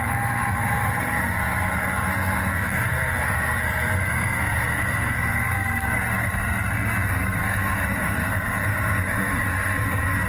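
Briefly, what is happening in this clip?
Honda Gold Wing GL1800's flat-six engine running at a steady cruise, its pitch rising and falling slightly a few times, over steady wind and wet-road noise.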